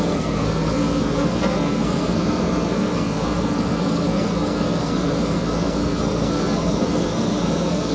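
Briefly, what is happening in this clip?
JCB backhoe loader's diesel engine running steadily at constant speed.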